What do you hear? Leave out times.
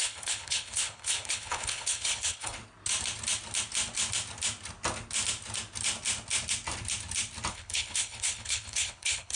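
Olympia SM5 manual portable typewriter being typed on: a long run of sharp key and typebar strikes with a few short pauses.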